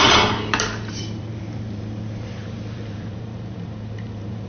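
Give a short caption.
Beaten egg mixture poured from a stainless steel bowl into a nonstick pan on low heat, with a wire whisk guiding it out of the bowl.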